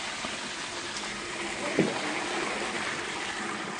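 Water pouring in a steady stream from a plastic bucket into a large metal tray of taro corms, filling it to boil the taro.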